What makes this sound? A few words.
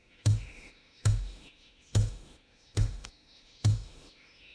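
sticky notes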